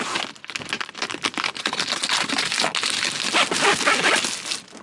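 Crinkling plastic wrap and rustling, scraping cardboard as a retractable baby gate is pulled out of its shipping box, with many irregular small clicks and rustles.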